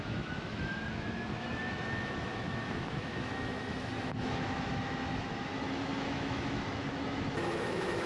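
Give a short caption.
Case IH combine with a corn head harvesting standing corn.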